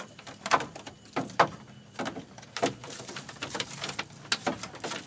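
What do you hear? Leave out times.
Goats moving and feeding in a wooden pen with a slatted floor: an irregular run of clicks and knocks, a few sharper ones now and then, over a faint low hum.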